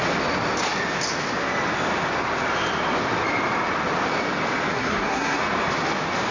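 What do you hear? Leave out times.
Steady din of a large warehouse floor where electric tow tractors pull trains of metal flower trolleys.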